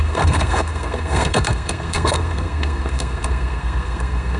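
2013 Toyota RAV4 plastic dash trim, the centre air vent and radio bezel, being pressed back in by hand: a handful of sharp clicks and knocks as the clips seat, the loudest about one and a half seconds in. A steady low hum runs underneath.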